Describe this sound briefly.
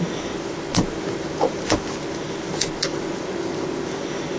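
Small magnetic balls snapping onto one another as they are placed.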